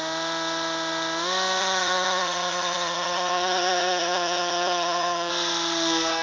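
Battery-electric motor and propeller of an RC flying-wing plane running at high throttle before a hand launch: a steady buzzing whine that steps up in pitch right at the start and again about a second in, then holds, dipping slightly near the end.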